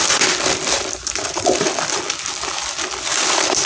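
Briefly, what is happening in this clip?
Plastic packaging crinkling and rustling as gloved hands handle and pull at the wrapping around a punching bag.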